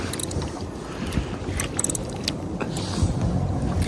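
Steady low wind and water noise around a small fishing boat, with a few faint clicks and a louder knock or rattle near the end.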